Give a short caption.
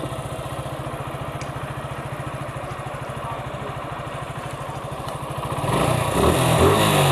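A 2020 Suzuki Gixxer FI's single-cylinder engine idles evenly, just after its tappet (valve) clearances have been reset.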